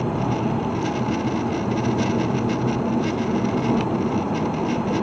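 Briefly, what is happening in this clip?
A diesel car being driven.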